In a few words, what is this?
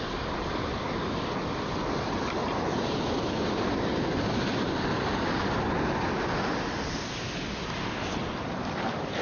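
ocean surf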